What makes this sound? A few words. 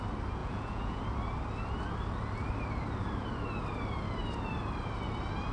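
siren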